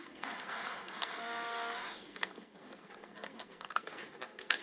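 Screwdriver work on a car dashboard while the glovebox's upper mounting bolts are unscrewed: a buzzing whir lasting about two seconds, then scattered light clicks and taps of the tool and bolts against the plastic, the sharpest near the end.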